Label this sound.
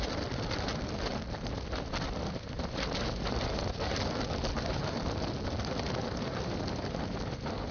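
wind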